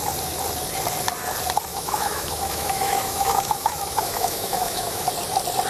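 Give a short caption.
Hot oil sizzling steadily as boondi batter drips through a perforated ladle and fries in the pan, with a few brief knocks.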